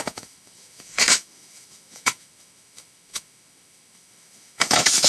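A few light taps of small hands on the paper pages of a picture book, then a page turning over with a papery rustle near the end.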